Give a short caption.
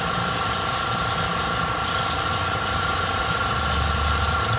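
Airbrush spraying paint: a steady hiss of air from the nozzle over a constant low hum.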